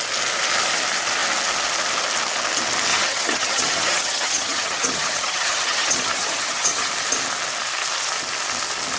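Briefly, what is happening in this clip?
Chopped tomatoes hitting hot oil and browned onions in a metal wok, setting off a sizzle that starts suddenly and keeps on steadily. A flat metal spatula stirring them clicks and scrapes against the pan now and then.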